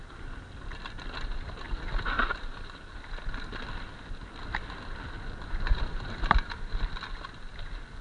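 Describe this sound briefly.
A mountain bike descending a dirt singletrack, heard from a camera on the rider. Tyre rumble and wind on the microphone run under irregular knocks and rattles from the bike over bumps.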